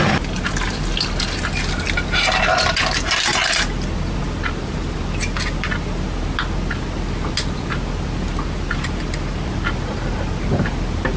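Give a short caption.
Clam kalguksu noodles and zucchini boiling hard in a pan: a steady bubbling with occasional clacks of wooden chopsticks stirring.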